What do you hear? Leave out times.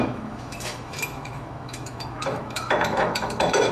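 Metal hand tools handled on a workbench.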